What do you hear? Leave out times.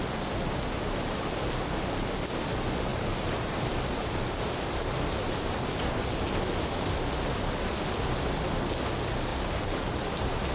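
Steady rain sound, an even hiss spread from low rumble to high frequencies, with no breaks or changes.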